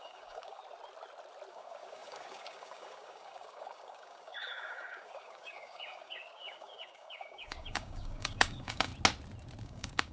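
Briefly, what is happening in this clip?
Outdoor woodland ambience: birds chirping and trilling in short calls over a steady background hiss.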